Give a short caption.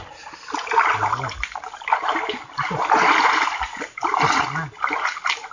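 Several people wading through a shallow stream, feet and rubber boots sloshing and splashing in the water in an uneven, irregular pattern.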